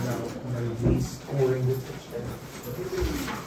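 Low, indistinct voices of people talking in a classroom, with a soft knock or two.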